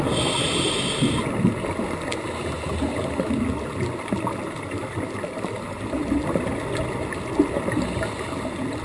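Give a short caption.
Underwater recording: a steady muffled rumble of water with scuba regulator exhaust bubbles gurgling in three bursts.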